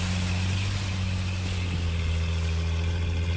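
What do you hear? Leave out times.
Lifted Jeep Cherokee XJ's engine running and revving across several shots.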